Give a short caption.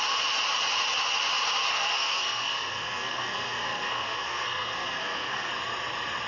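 Steam hissing steadily out of a Fagor Futuro stainless steel pressure cooker's operating valve, set to quick release to vent the pressure after cooking.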